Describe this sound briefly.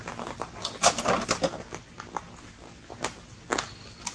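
Scattered clicks and taps as a young macaque handles a tin can on wet ground.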